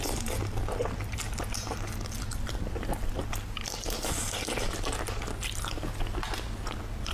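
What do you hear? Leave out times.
Close-miked eating of marinated prawns: wet sucking, lip smacks and chewing, with many small mouth clicks and a few louder crunches, over a low steady hum.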